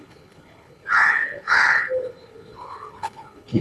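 A crow cawing twice in quick succession, two harsh calls a little over a second in.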